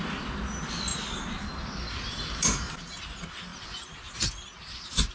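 A few sharp isolated clicks and taps, about two and a half, four and five seconds in, from the metal hardware of a steering wheel quick release being worked on by hand. Quiet, over a faint low background.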